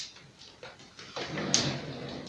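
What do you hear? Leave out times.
A dog's claws clicking on a laminate wood floor as it walks: scattered, faint, light ticks.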